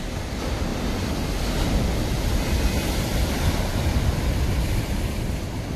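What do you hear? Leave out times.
Rough sea surf breaking and washing over a rock seawall, with wind buffeting the microphone.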